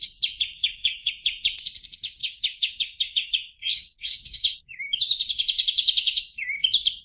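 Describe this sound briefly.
Bird-lure recording of the 'kapas tembak' bird's noisy chattering calls.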